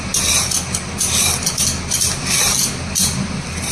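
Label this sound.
vegetable peeler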